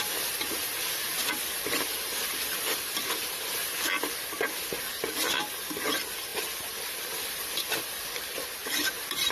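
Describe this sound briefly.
Onions, ginger-garlic paste and green chillies frying in oil in a pressure cooker, a steady sizzle.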